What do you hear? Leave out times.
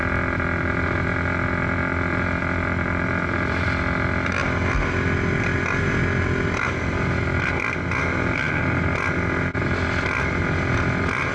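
Several 450-class racing ATV engines idling together, close to the microphone, with a steady, even note and scattered short sharp clicks.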